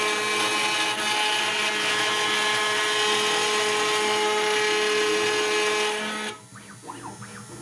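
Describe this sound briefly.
CNC mill spindle running at high speed with a small cutter milling aluminium plate: a loud, steady whine of many pitched tones from the cut.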